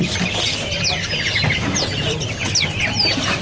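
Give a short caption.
Caged birds chirping: many short, high chirps that slide down in pitch, overlapping throughout, with a few light knocks and wing flutters from a bird hopping about its wooden cage.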